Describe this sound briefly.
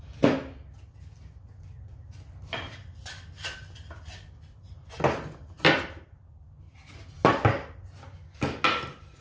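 Wooden boards knocking against each other and the plywood work surface as they are handled and glued into place.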